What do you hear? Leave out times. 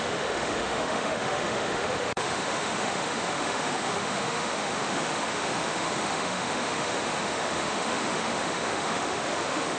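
Steady, even rushing hiss with no tone or rhythm.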